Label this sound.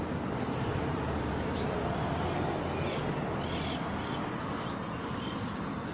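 ambience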